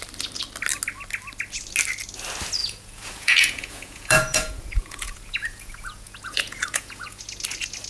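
Eggs being cracked into a glass bowl: a few sharp taps and cracks of shell about halfway through, with fainter ticks after.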